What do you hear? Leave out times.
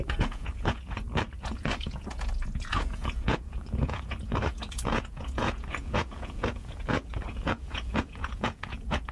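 Close-up eating sounds of soupy instant ramen noodles.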